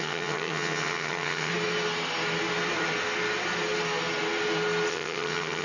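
Hoover WindTunnel Mach 2.1 upright vacuum cleaner running steadily as it is pushed back and forth over a rug, sucking up scattered cat litter and cat food. Its motor gives a steady whine over a loud rush of air.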